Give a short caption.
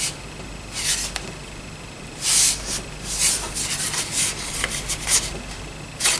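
Sheets of card stock rubbing and rustling against each other as they are handled and the glued panel is lined up on the card base.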